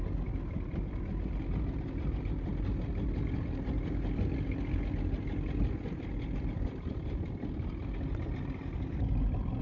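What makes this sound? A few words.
outboard motor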